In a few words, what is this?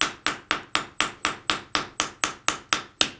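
hammer on anvil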